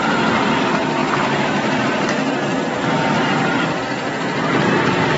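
Samsung VC RM84V Smart Tango robot vacuum cleaner running steadily as it drives across a wooden floor: an even whirring noise with a faint steady whine.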